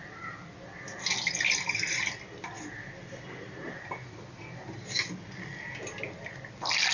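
Three short, faint wet swishes and splashes, about a second in, near the middle and near the end (the last the loudest), with quiet between.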